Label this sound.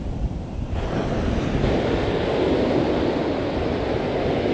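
surf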